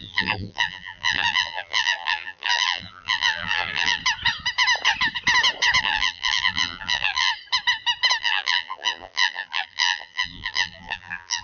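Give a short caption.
A flock of Eurasian coots calling.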